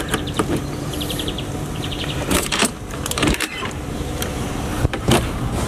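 A key unlocking a door: a short run of fast small clicks as the lock turns, then a few sharper clacks of the latch and door as it is opened.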